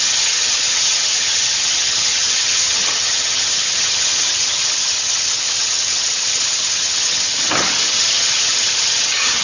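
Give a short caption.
Sliced soy-marinated chicken sizzling in a very hot frying pan as it is stirred and turned, a steady hiss from the marinade's water boiling off on high heat.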